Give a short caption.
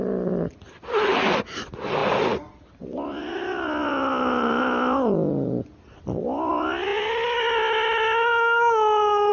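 Domestic cat yowling: two long, drawn-out caterwauls.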